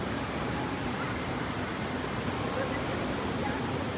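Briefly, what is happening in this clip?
Steady rush of churning water in an indoor wave pool, with faint children's voices in the background.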